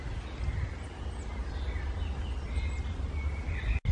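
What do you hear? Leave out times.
Outdoor ambience.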